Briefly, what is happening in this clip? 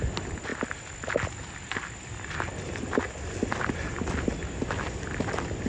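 Footsteps of several people walking on an outdoor path: a steady run of irregular crunching steps.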